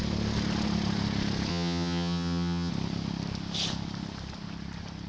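A motor engine running with a steady low hum that is loudest about half a second in and then slowly fades. A short high squeak sounds about three and a half seconds in, with a few faint high chirps near the end.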